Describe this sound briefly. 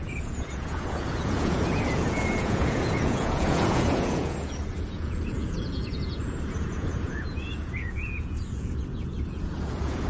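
Outdoor ambience.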